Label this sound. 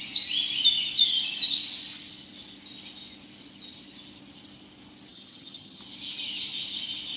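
birds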